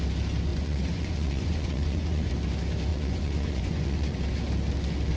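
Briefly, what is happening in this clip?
Steady drone of a big-rig truck's engine and tyres on a wet highway, heard inside the cab, with the hiss of rain on the truck and windshield.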